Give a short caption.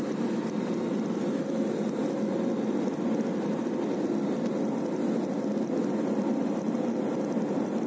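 Steady cabin noise of a twin-engine jet airliner in flight, heard from a window seat beside the wing-mounted turbofan: an even rumble of engine and airflow with a steady hum running through it.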